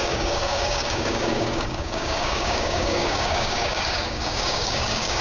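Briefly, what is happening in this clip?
Small N-scale diesel model locomotive running around the track, a faint steady whir of its little motor and gears with light ticking of wheels on the rails.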